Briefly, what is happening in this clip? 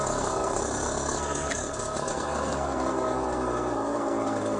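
Kawasaki KX100's 99cc two-stroke single-cylinder engine idling steadily.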